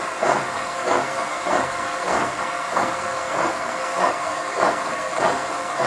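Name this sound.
milling machine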